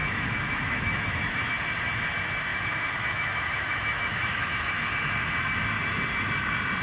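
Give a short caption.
00 gauge model Class 66 locomotive running along the track.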